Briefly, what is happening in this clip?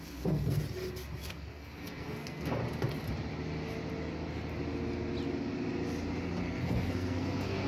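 A metal ladle knocking and scraping in a pot of tar heating over a wood fire.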